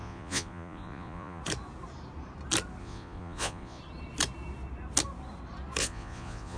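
Fingertips poking into a large blob of glossy slime, each poke giving a sharp popping click, about one a second, seven in all.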